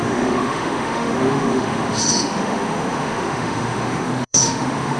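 Steady outdoor background noise, tagged as distant traffic, with a short high bird chirp about two seconds in and another just after four seconds; the sound cuts out for an instant just after four seconds.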